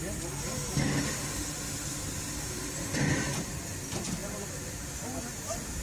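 Steam locomotive standing at the platform, letting off a steady hiss of steam.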